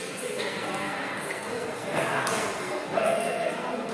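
Celluloid-type table tennis ball clicking sharply off paddles and table during a rally, several hits roughly a second apart, over a steady murmur of voices.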